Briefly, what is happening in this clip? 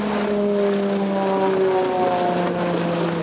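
Eurocopter X3 hybrid helicopter flying overhead: a steady drone from its main rotor and two wing-mounted propellers.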